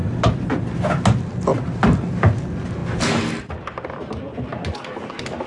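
A soccer ball being juggled: short soft knocks of the ball on foot and knee, roughly two a second. A little over two and a half seconds in comes a brief rush of noise, followed by lighter, quicker clicks.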